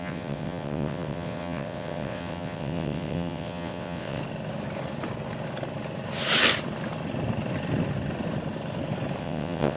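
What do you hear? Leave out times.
Fishing boat's engine running steadily under a rushing background.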